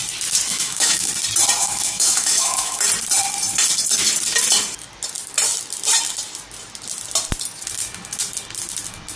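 A spatula scraping and stirring whole spices (coriander, cumin and fennel seeds, cinnamon, star anise, cloves) as they roast in a stainless steel pan. The seeds rattle against the metal in irregular strokes.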